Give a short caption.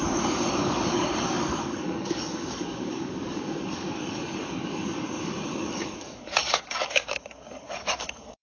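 Powerful gas camping burner running at full flame under a pot of boiling lamb, a steady loud roar.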